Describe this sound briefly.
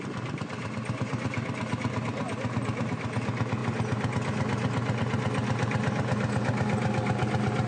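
1946 Field Marshall tractor's single-cylinder two-stroke diesel engine running with a steady, even beat as the tractor drives past. It grows louder as the tractor comes close.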